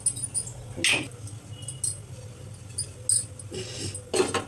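A few sharp clinks and taps of a spoon against a steel pressure-cooker pot, once about a second in and again in a cluster after three seconds, over a steady low hum.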